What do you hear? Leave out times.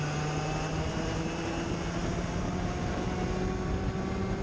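IAME Cadet kart's single-cylinder two-stroke engine on track.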